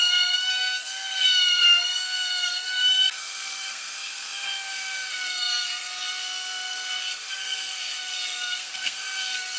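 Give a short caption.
A DCA AMR02-12 electric plunge router runs at high speed as its bit cuts into a hardwood slab, a steady high whine that dips and wavers as the bit bites.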